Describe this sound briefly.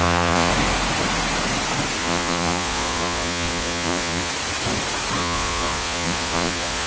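Steady rush and splash of water at a waterwheel, an even hiss like heavy rain.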